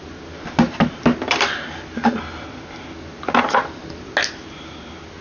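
Clicks and clacks of small plastic makeup items being handled, about eight sharp ones spread between about one and four and a half seconds in.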